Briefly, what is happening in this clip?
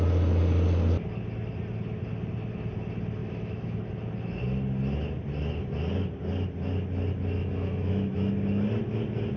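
Diesel pickup truck engine pulling a weight-transfer sled under heavy load.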